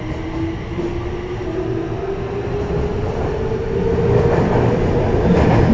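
Toei 6300 series subway train accelerating: the traction motors' inverter whine climbs steadily in pitch while the wheel and track rumble grows louder.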